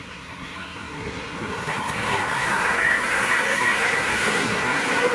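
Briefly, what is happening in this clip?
Greater Anglia Class 379 electric multiple unit running into the platform.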